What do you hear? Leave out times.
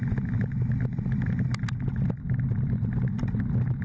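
A vehicle running steadily: a constant low engine drone with road noise and a few brief ticks.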